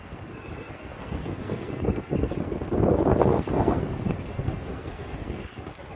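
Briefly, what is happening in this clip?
Wind buffeting the microphone over the wash of choppy river water.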